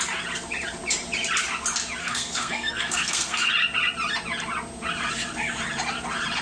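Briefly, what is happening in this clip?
Male Eclectus parrot chattering and babbling almost without pause, with a few loud squawks.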